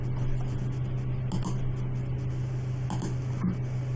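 A few faint computer mouse clicks over a low steady hum: a click about one and a half seconds in, then a quick pair and one more a little later.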